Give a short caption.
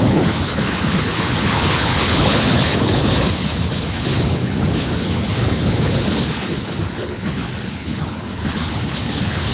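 Double-stack intermodal freight train's well cars rolling past, a loud steady rumble and clatter of steel wheels on the rails, with wind buffeting the microphone.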